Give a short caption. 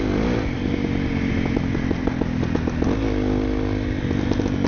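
Honda XR250 Tornado's single-cylinder four-stroke engine running as the motorcycle is ridden, heard from on board.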